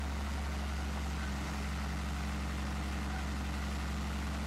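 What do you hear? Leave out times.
Komatsu D58E crawler dozer's diesel engine running steadily at work.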